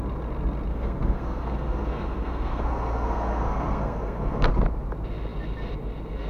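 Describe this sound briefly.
Road and engine noise inside a moving car's cabin: a steady low rumble.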